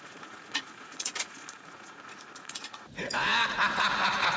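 A fire of paper and charcoal crackling faintly with scattered sharp pops. About three seconds in, a loud, high-pitched, rhythmic laugh starts, pulsing about four times a second.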